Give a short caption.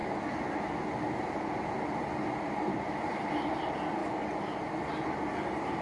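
MTR M-Train electric train heard from inside the passenger car while running along the line: a steady loud rumble from the wheels on the track.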